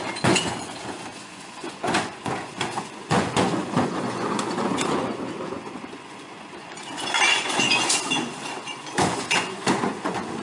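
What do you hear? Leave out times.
Recyclables crashing and clinking as blue carts are tipped into the hopper of a CNG-powered Mack/McNeilus rear-loader garbage truck, with glass clinking and many sharp knocks. The truck runs steadily underneath.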